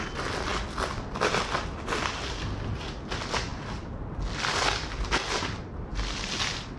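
Plastic cling film crinkling and rustling in a string of short bursts as hands roll a wrapped log of cookie dough on a wooden board.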